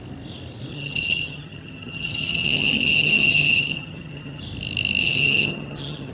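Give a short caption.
A small 5-volt piezo buzzer, driven by a 2N2222 transistor non-contact voltage tester, beeps on and off at one steady pitch in bursts of uneven length.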